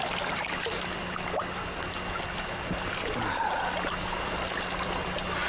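Water splashing and trickling as a hooked king salmon thrashes at the surface close to the bank. A few sharp clicks fall in the first second and a half, over a faint steady hum.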